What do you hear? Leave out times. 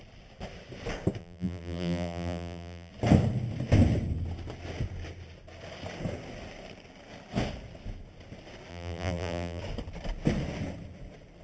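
Rummaging through dumpster garbage by hand: plastic garbage bags rustling and crinkling while boxes and loose items knock and shift.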